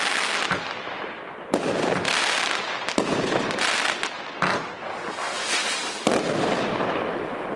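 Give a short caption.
Hot Fireworks 'Shock' 20-shot consumer cake firing.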